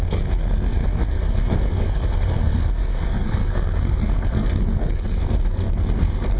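A moving car's engine and road noise heard from inside the car, a steady low rumble without a break.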